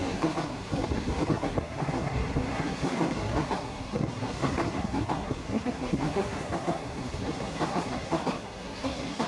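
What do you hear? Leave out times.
A DF11 diesel-electric locomotive approaching and passing at speed without stopping.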